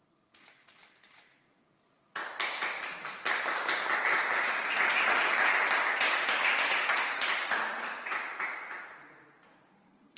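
A small group of people clapping, setting in suddenly a couple of seconds in and dying away over the last few seconds.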